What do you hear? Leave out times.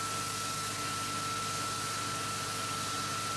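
1994 Ingersoll-Rand T3W water-well drill rig running steadily.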